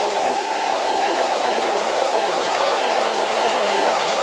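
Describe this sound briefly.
A small waterfall and the cascade below it pouring over rocks into a pool: a steady rush of water that holds level throughout.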